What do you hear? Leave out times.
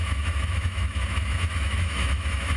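Motorcycle riding at a steady speed: a loud, steady low rumble of wind buffeting the bike-mounted microphone, mixed with engine and tyre noise.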